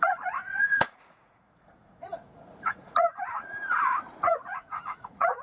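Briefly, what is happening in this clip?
Duck quacking.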